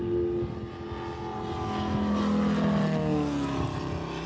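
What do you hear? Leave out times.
Moki 400 radial engine of a half-scale Gee Bee R2 model aircraft running at flying power overhead.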